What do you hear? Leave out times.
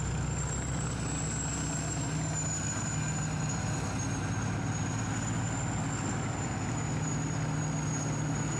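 Sakpattana KM-D 4.1 rice combine harvester cutting and threshing rice, its 225 hp turbocharged engine running steadily with a constant deep drone. A thin high whine sits above it.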